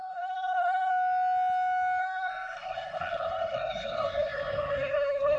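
Outdoor warning siren sounding a loud steady tone, then winding down, its pitch sliding slowly lower from about halfway through.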